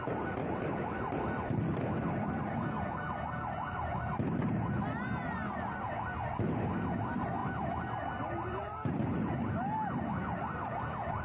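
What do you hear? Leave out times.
Fireworks display going off: dense crackling and popping of bursting shells and rockets, with frequent sharp bangs and whistling rockets that glide up and down in pitch.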